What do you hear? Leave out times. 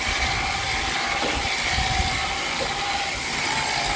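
Sheep-shearing machine handpiece, driven by a flexible shaft, running steadily as its cutter works through a sheep's fleece: a constant mechanical hum with a steady high tone.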